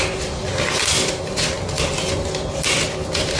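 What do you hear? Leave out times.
Hands handling coins and papers on a desk: irregular light clicks and rustles.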